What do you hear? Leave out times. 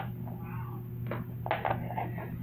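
Small plastic Littlest Pet Shop figures and building blocks being handled and set down on a wooden floor: scattered light clicks and taps, over a faint steady hum.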